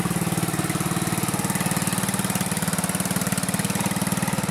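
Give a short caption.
Simplicity 4208 lawn tractor's small petrol engine running steadily while the tractor is driven across the grass.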